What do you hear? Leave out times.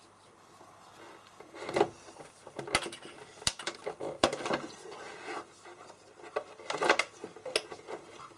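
Old MIG torch lead and its gas hose being pulled out of a welder's wire-feed compartment by hand: irregular clicks, knocks and rubbing of cable and tubing against the metal case.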